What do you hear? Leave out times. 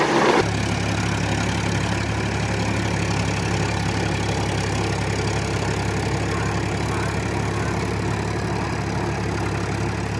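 Powertrac Euro 50 tractor's diesel engine running steadily at about 1500 rpm in low third gear, driving a 6-foot rotavator through flooded paddy mud.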